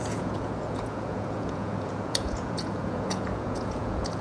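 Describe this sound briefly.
People eating watered rice and fried cauliflower by hand.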